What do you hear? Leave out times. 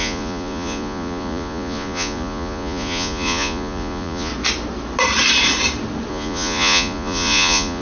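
A spatula scraping and tapping on a cookie sheet among set no-bake cookies: scattered light clicks.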